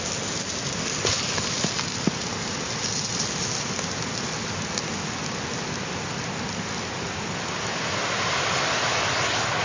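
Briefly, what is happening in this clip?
Steady rushing hiss of flowing stream water.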